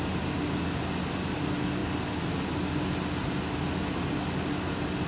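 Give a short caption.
Steady machinery hum with a few low, constant tones over an even rumble, unchanging throughout.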